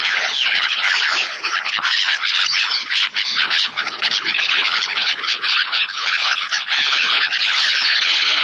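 A close crowd of black-headed gulls calling and squawking without a break: the dense, overlapping chatter of a flock jostling for thrown bread.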